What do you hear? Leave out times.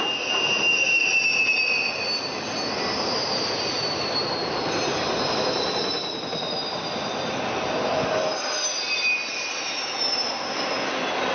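Freight train of autorack cars rolling past with a steady rumble of wheels on rail. Wheel squeal comes and goes over it in high, wavering, sliding tones.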